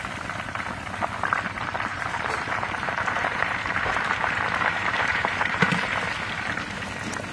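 Hot oil sizzling and crackling steadily in a large wok as whole chickens deep-fry.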